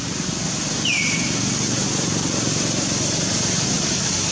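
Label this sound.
bird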